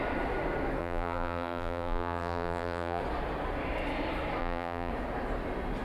Austin, Texas State Capitol, Third Floor under the dome
USA, Texas, Austin, Capitol, Dome, binaural